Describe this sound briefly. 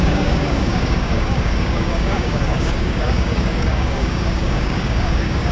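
Steady city traffic noise at a busy intersection, a continuous low rumble of vehicles with indistinct voices of people passing by.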